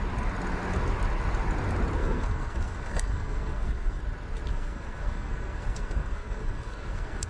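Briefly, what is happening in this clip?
Wind buffeting the microphone of a camera on a moving road bike's handlebars, over steady rolling road noise, with a few sharp clicks.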